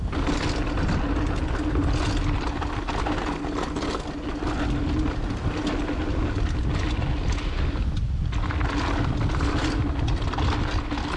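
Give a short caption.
Mountain bike riding fast down a dry, rough, rocky trail: tyres crunching and rattling over rocks and loose dirt, the bike clattering over braking bumps, with wind rumbling on the camera microphone.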